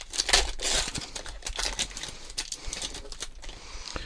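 Foil trading-card pack wrapper being torn open and crinkled by hand: a dense run of sharp crackles.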